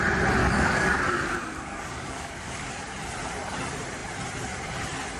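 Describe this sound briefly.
Amtrak passenger train of Amfleet coaches passing through the station at speed.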